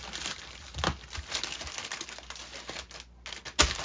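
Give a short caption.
Crinkling and rustling of a baby-wipe packet and wipe as glue is wiped off the fingers, with a few sharp knocks.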